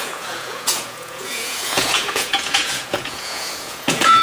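Clatter of metal objects being handled on a workbench: scattered knocks and clicks, then a loud metallic clank near the end that rings briefly.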